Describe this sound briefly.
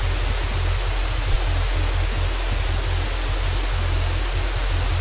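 Loud, steady static hiss with a low hum underneath; no other sound stands out.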